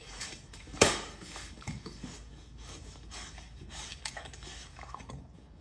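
A dog moving about on a tiled patio, with scattered light clicks and scrapes of its paws and claws against the glass door and its track, and one sharp knock about a second in.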